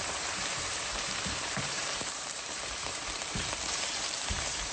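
Pork tenderloin slices frying in hot oil in a skillet: a steady sizzle with fine crackling spatters. A few soft knocks come as the slices are turned with metal tongs.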